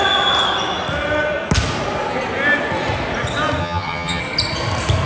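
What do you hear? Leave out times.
Volleyball players' voices calling and shouting across a large hall, some calls held long.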